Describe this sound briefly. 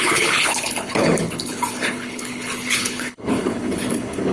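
Tap water running into an aluminium pot of basmati rice as it is washed and swirled by hand.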